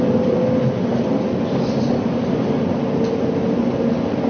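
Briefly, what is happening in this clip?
Inside a moving electric passenger train.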